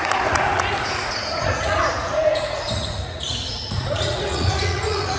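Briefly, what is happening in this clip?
Basketball bouncing and sneakers on a hardwood gym floor under a steady din of spectators' voices, echoing in a large hall.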